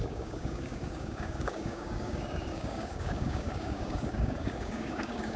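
Wind rushing over a phone's microphone while riding a RadPower RadRover 6+ electric fat-tyre bike down a sandy dirt road: a steady low rumble of wind and tyre noise.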